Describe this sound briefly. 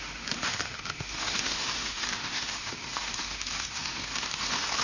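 Plastic Maggi instant-noodle packets crinkling and dry noodle cakes being broken and crumbled into a saucepan, in several bursts of crackly rustling over a steady hiss.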